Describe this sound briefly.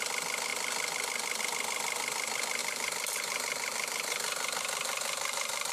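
Renault Laguna II's four-cylinder petrol engine idling steadily, heard from the open engine bay. A fast, even ticking and a steady high whine run over the idle.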